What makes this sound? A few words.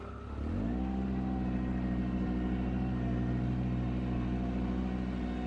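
tractor engine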